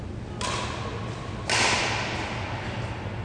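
Two sharp knocks about a second apart, the second much louder, each ringing out in the echo of a large gymnasium hall.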